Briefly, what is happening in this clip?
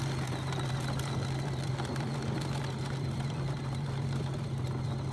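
Peg-Perego Polaris electric ride-on quad driving away over gravel.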